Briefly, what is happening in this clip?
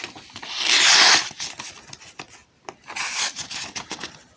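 Folding knife blade slicing through a sheet of lined notepaper, a papery hiss on each of about three strokes.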